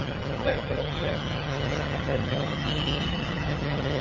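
Street ambience: a steady low rumble of traffic with faint voices of people nearby.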